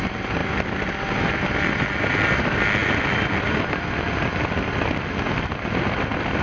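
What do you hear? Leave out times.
Kawasaki ZR-7's air-cooled inline-four engine pulling a motorcycle along at road speed, with heavy wind rush over the microphone.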